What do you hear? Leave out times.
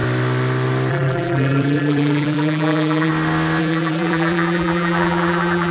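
Evinrude 50 outboard motor running a boat under way.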